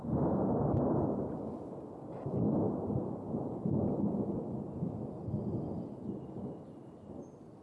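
Rolling thunder: a deep rumble that swells in three waves, the first and loudest with a sharp crack about a second in, then dies away.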